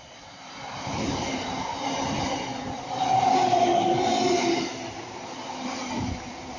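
An electric multiple-unit passenger train comes in along the platform and runs close past, growing loud about half a second in, with wheels knocking over rail joints. A steady whine sits on top about halfway through.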